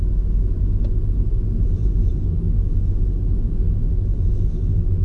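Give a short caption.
Steady low rumble of a car driving slowly, heard from inside the cabin: engine and tyre noise on the road. There are a few faint knocks along the way.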